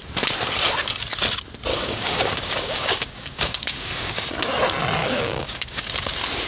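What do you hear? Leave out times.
Rummaging through a fabric backpack: rustling cloth and crinkling aluminium foil.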